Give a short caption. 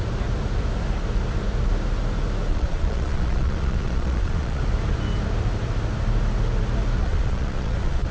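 Steady low drone of a tour boat's engine heard from on board, with the rush of water and air over it.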